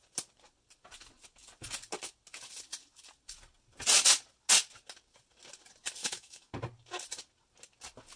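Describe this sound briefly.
Clear packing tape pulled off a tape dispenser and torn off in several loud, sharp bursts, with softer crinkling as the foam-wrapped bundle is handled and the tape pressed down.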